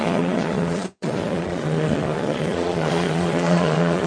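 A steady low machine-like hum fills the hall; the sound cuts out completely for a split second about a second in.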